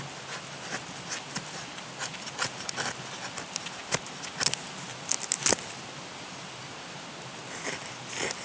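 A knife blade scraping and cutting at a dry tinder bundle in short, irregular strokes, with a louder run of strokes about four and a half to five and a half seconds in.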